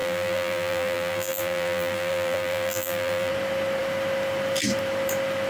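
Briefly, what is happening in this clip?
A few soft computer-mouse clicks.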